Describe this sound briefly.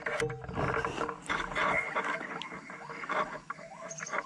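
White-breasted waterhen calls.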